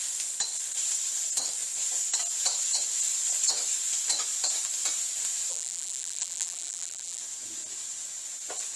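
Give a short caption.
Diced onion, garlic and bell peppers sizzling in hot oil in a black steel wok, with a metal spatula scraping and knocking against the pan again and again as they are stir-fried.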